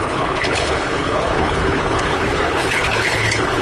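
A few light metal clicks and scrapes as the coiled wire spring from a MerCruiser Alpha drive's U-joint bellows is worked out through the gimbal housing, over steady background noise.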